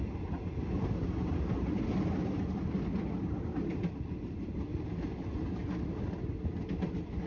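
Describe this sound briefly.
Passenger train running along the line, its carriage wheels giving a steady rumble with an irregular clickety-clack over the rail joints, heard from the rear of the last carriage.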